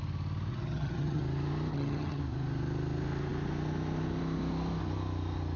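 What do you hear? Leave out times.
Moped engine running under way, its pitch rising and falling several times as the revs change.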